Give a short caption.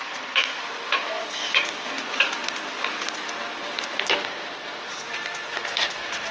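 Chopped onion frying in hot oil in a pan, with irregular sharp pops and crackles of spattering oil.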